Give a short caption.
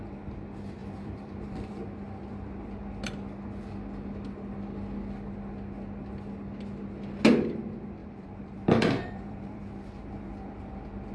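Electric toaster oven running with a steady hum.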